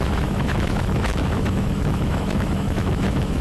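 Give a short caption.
Motorboat running at speed: a steady engine drone mixed with wind buffeting the microphone and the rush of the churning wake.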